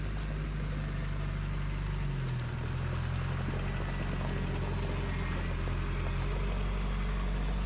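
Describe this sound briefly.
Off-road jeep's engine running at low revs as it crawls over rough dirt.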